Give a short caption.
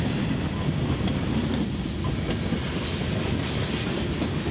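Freight train cars (covered hoppers and tank cars) rolling past: a loud, steady rumble of steel wheels on the rails, with clickety-clack over the rail joints.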